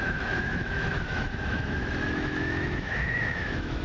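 Honda 160 motorcycle cruising at a steady speed: even engine and wind rush, with a steady high whine that rises a little about three seconds in and then eases back.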